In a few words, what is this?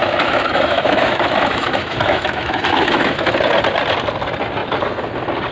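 hand truck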